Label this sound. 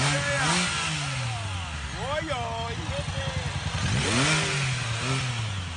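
vehicle engine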